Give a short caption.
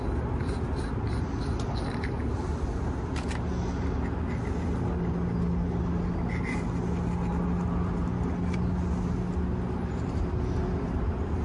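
Scattered clicks and scrapes of a drill bit sharpener's metal-and-plastic bit chuck and collet being worked loose and handled by hand.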